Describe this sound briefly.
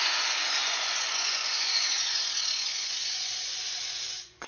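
Angle grinder cutting a steel circular saw blade.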